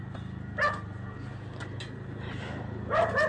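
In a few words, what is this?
dog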